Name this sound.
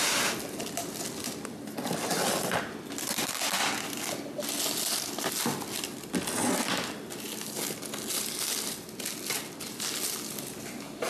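plastic wrap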